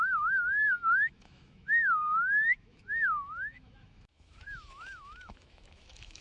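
A person whistling a wavering, warbling tune in five short phrases. The pitch rises and falls smoothly, and the last two phrases are quieter.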